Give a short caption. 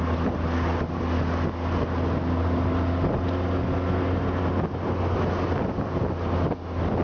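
Honda Gold Wing's flat-six engine running under way, holding steady speeds with a few shifts in pitch, with wind buffeting the microphone.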